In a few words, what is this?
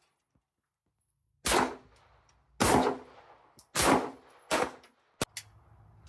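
pistol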